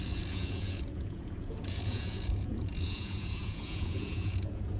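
Fishing reel winding line in three spurts with short pauses between them, a geared, ratcheting whir.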